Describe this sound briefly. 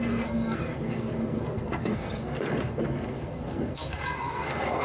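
Spatula scraping and knocking against a pan while stirring water into a thick curry gravy, with a few sharp clinks.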